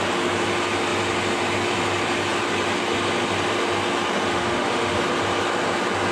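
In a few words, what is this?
water pump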